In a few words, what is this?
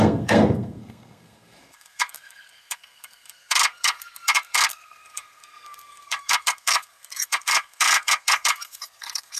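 hammer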